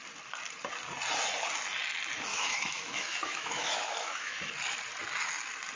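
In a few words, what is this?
sizzling stew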